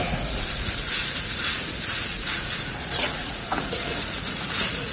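Fried rice sizzling steadily in a wok on a portable gas stove as it is stirred, with a couple of faint clinks of the spatula against the wok.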